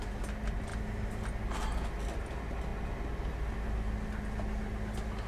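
Class C motorhome driving slowly, heard from inside the cab: a steady low engine and road rumble with scattered light rattles and clicks.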